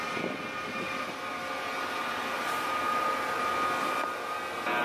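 Korail class 8200 electric locomotive pulling a passenger train into the station and passing close by. It gives a steady whine of several held tones over the train's running noise.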